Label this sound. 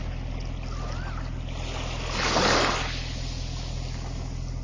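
ocean waves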